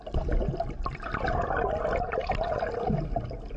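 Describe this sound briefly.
Water sloshing and gurgling around an underwater camera, with swells of bubbling and scattered small clicks.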